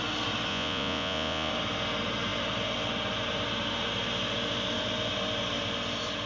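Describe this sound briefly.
Massey Ferguson 385 tractor's four-cylinder diesel engine running steadily.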